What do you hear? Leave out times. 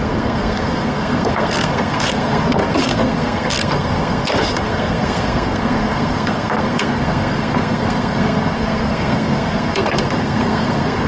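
Ratchet wrench and metal tool clicks and knocks on a car's door hinge bracket bolts as they are tightened, in scattered bursts over a steady low hum.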